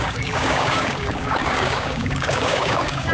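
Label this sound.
wading footsteps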